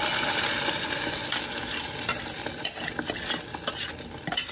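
Blended tomato, onion and garlic purée sizzling as it pours into hot olive oil in a stainless steel saucepan, the sizzle fading after about two seconds. A spoon scrapes the bowl out, with a few sharp clicks against the rim.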